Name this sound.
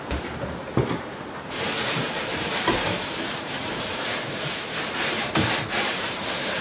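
cloth wiping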